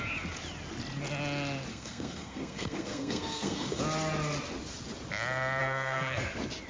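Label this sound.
sheep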